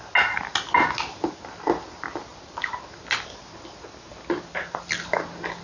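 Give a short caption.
Close-miked eating sounds: irregular wet mouth clicks and smacks while chewing and swallowing a thick sweet potato soup with soft avocado, with a few louder bursts now and then.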